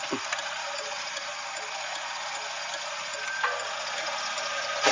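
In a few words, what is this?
car engine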